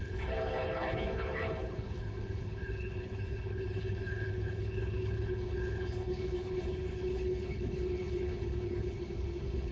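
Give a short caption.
Diesel locomotive horn sounding a series of blasts.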